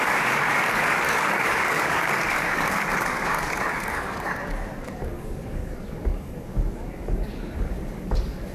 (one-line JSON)
{"title": "Teatro Biondo, 90133 Palermo, Italia (latitude: 38.11733 longitude: 13.36245)", "description": "applausi Locandiera (romanlux) edirol r-09hr\n29 gen 2010", "latitude": "38.12", "longitude": "13.36", "altitude": "20", "timezone": "Europe/Berlin"}